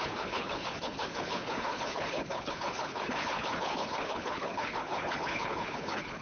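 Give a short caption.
Narrow-gauge passenger coach running along the track, its wheels clicking rapidly over the rail joints amid the rattle and rumble of the car.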